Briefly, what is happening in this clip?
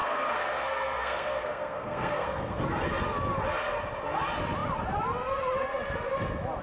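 Formula One car's 2.4-litre V8 engine revving hard, its pitch rising and falling again and again as it runs along the street, over crowd and voice noise.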